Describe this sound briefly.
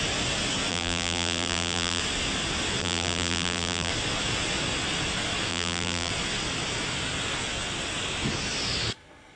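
Typhoon wind and heavy rain: a loud, steady rush of storm noise.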